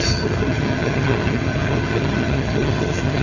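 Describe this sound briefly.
Freight train's cars rolling past a level crossing: a steady rumble of steel wheels on rail, with irregular sharp clicks and clanks as wheels cross rail joints, heard from inside a car.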